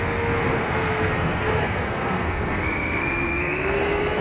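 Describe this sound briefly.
Onboard audio from an AtomRC Penguin FPV plane in flight: the tone of its electric motors and propellers over a steady rush of wind.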